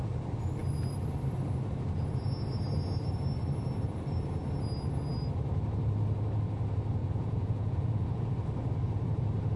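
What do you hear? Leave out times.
NABI 40-SFW transit bus heard from on board: its Cummins ISL9 diesel engine and ZF Ecolife 6AP-1400B automatic transmission run as a steady low drone.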